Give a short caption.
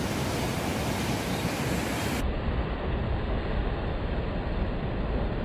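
Steady rushing hiss of breaking waves and churning whitewater in an artificial wave pool.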